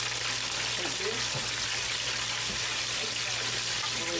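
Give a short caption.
Food deep-frying in hot oil in a Farberware electric deep fryer: a steady sizzle.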